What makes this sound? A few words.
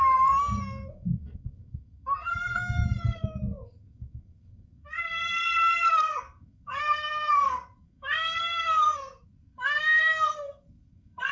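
cat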